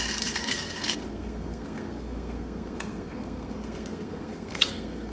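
Ice cubes shifting and clinking in a stemmed glass while it is handled and sipped from: a short rattle for about a second at the start, then a couple of faint single clinks, over a low steady hum.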